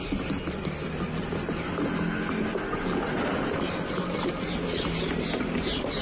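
Petrol being poured from a bottle into a motorcycle fuel tank, faint trickling and patter.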